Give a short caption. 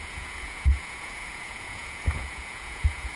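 Fast, high floodwater rushing steadily past a kayak.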